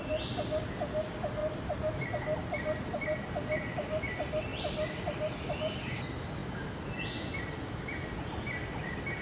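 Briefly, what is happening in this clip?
A mountain stream running steadily over rocks, with birds calling: repeated short chirps and falling whistled notes.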